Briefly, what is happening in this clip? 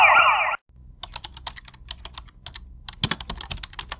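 Computer keyboard typing.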